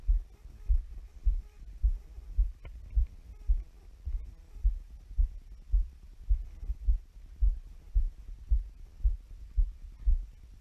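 Walking footsteps, heard as dull low thuds in a steady rhythm of about two a second, each step jolting the body-worn camera.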